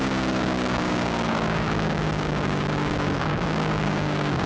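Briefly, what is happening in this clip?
Supermoto motorcycle engine heard onboard at speed, its pitch climbing under acceleration and dropping back again and again as the bike laps, over a steady rush of wind noise.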